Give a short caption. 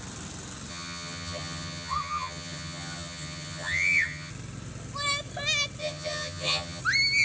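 Children shrieking and calling out several times, with high rising-and-falling squeals, over a steady low outdoor hum.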